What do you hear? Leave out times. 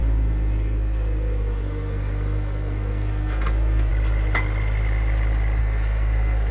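John Deere 2025R compact tractor's three-cylinder diesel engine running steadily as the tractor drives about with its loader, with a few light clanks.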